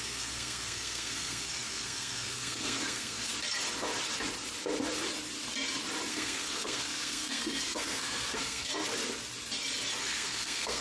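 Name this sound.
frying meat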